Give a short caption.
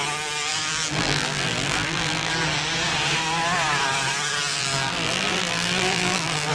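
Motocross bikes racing on a dirt track, their engines revving hard with the pitch rising and falling as riders work the throttle through the corners and jumps.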